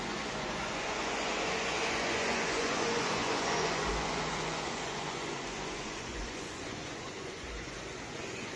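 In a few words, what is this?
jeepney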